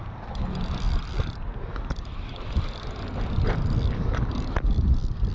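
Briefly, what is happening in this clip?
Wind rumbling on the microphone, with scattered clicks and knocks from handling a fishing rod and spinning reel during a fight with a fish.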